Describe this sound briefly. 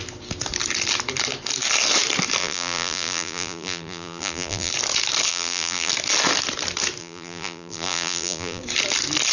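Foil wrappers of Bowman Chrome trading card packs being torn open and crumpled by hand, pack after pack, in repeated bursts of crinkling with short pauses between.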